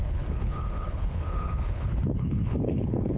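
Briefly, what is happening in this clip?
Wind buffeting the microphone: a loud, uneven low rumble with gusty swells.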